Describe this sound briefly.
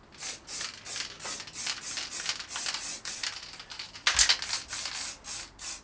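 Aerosol spray paint can being shaken.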